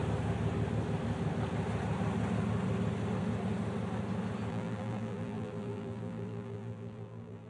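Boat engine running steadily with a low, rapid pulsing, fading away near the end.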